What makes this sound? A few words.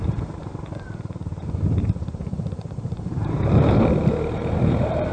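wind noise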